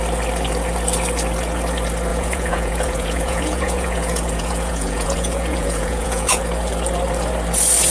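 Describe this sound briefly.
Chicken and broth simmering in a wok on an induction cooktop: a steady bubbling hiss over the cooktop's low hum.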